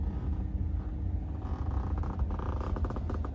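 Low steady rumble inside a parked car's cabin, with a run of quick, faint clicks and rustles in the second half from a phone being handled and moved.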